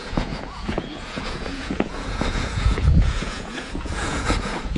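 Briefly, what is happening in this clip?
Footsteps of a person walking along a stone-paved path, a steady run of short hard clicks.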